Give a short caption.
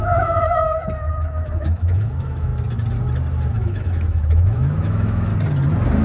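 Truck engine running under way, heard from inside the cab with road and tyre noise.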